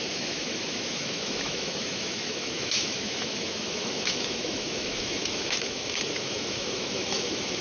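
Steady rush of a waterfall, with a few scattered sharp clicks and knocks over it from about three seconds in.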